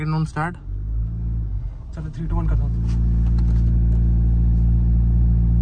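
Steady low engine drone and road noise inside a Mahindra Scorpio N's cabin as it rolls along the highway. The drone grows louder between two and three seconds in, then holds steady.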